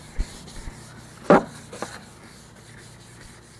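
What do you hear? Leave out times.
Scrub brush rubbing back and forth over the grimy deck of a Suzuki Tiger Shark 770 jet ski.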